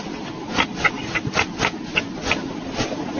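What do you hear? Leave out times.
Kitchen knife slicing an apple on a wooden cutting board.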